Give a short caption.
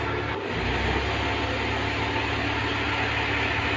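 Steady hum of a running motor, with a constant low drone and hiss.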